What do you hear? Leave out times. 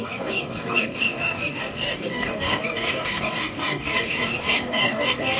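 Peregrine falcon chick calling while being handled.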